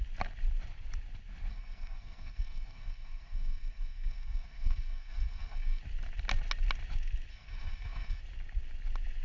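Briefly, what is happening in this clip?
Mountain bike descending a dirt trail at speed: wind buffeting the microphone with a steady low rumble, tyres rolling over dirt, and many scattered clicks and clatters as the bike rattles over bumps.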